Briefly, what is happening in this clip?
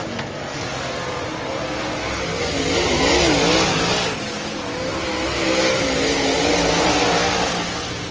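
Several dirt late model race cars' V8 engines running hard around a dirt oval. The engine notes rise and fall with the throttle, and the sound swells several times as cars go past.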